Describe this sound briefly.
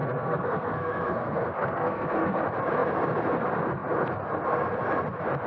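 Riding noise from a Super73 S2 electric bike moving at a steady speed: tyre rumble on rough, cracked asphalt and wind buffeting the handlebar camera. A faint steady whine runs underneath.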